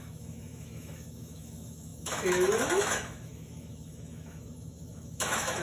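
A woman counting aloud, "two" about two seconds in and "three" near the end, while scooping tablespoons of margarine into a pot, with light clinks of a measuring spoon against the pot.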